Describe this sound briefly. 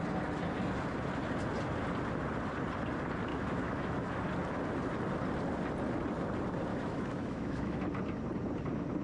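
Takeuchi excavator's diesel engine running steadily with a held hum, heard from the operator's seat as the boom and bucket are worked.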